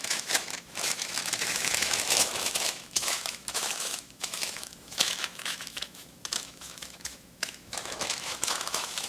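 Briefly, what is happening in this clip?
Parchment paper crinkling as it is rolled and pressed around a log of cookie dough, in stretches of handling broken by short pauses.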